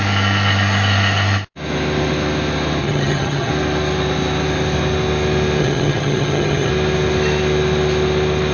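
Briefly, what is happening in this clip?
Panasonic inverter split AC outdoor unit running.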